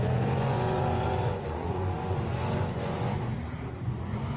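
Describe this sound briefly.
Engines of limited-weld demolition derby cars revving hard, their pitch repeatedly rising and falling as the drivers throttle up and back off.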